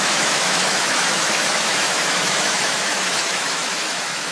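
A steady, even hiss that fades out over the last second or so.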